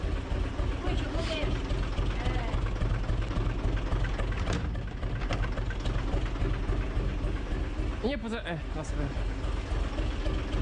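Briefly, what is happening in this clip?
UTB tractor's diesel engine running steadily, with an even low rumble.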